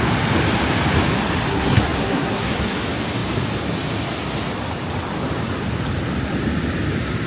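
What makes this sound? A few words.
sea surf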